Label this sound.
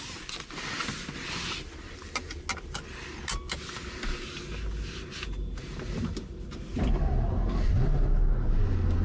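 car engine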